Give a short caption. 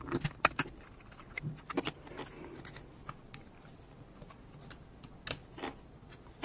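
Thin clear plastic packaging being opened and handled: scattered clicks and crinkles.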